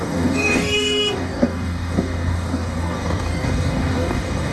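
Volvo EW210D wheeled excavator's diesel engine running steadily while the machine swings and moves its boom and bucket. A brief high squeal comes about half a second in, and a couple of sharp knocks follow soon after.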